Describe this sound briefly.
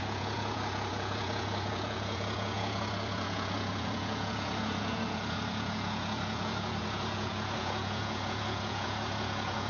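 A sectional garage door rattling as it is raised by hand.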